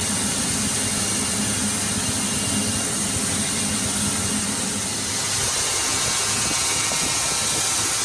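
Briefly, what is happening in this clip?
Steady industrial machine noise from a large crankshaft turning in a belt-type journal polishing machine, with a continuous hiss.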